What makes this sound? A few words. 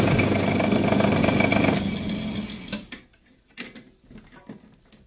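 pillar drill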